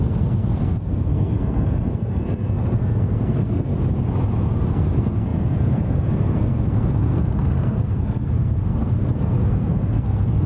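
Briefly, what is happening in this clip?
Steady, loud riding noise from the back of a moving Vespa scooter: engine, road and wind rumble blended with many motorcycles running close alongside.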